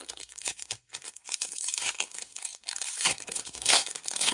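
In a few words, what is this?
booster pack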